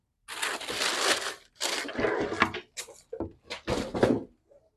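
Tissue paper and a cardboard box rustling and crinkling as packaging is cleared away, followed by a few short knocks as the leather boots are set down on a wooden tabletop.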